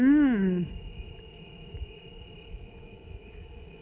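Crickets trilling steadily. In the first second, a woman's short hum that rises and then falls in pitch.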